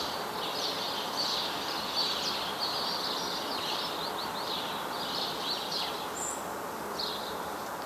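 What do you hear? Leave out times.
Small birds chirping and twittering in short runs over a steady hiss of distant outdoor background noise.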